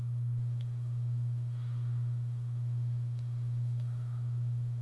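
Steady, loud low electrical hum, a single unchanging tone, with a few faint ticks from small parts being handled.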